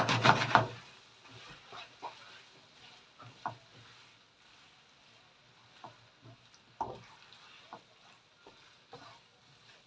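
Wooden spoon and spatula stirring and tossing creamy tagliatelle in a frying pan. A loud quick run of strokes against the pan comes in the first second, then scattered softer knocks and scrapes.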